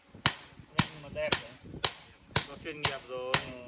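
Hand hammer striking a red-hot steel knife blade on an anvil during hand forging, a steady rhythm of sharp blows at about two a second.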